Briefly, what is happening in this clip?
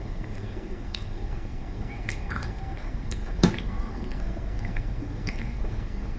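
A child chewing food quietly, with small clicks of a metal spoon in a ceramic bowl.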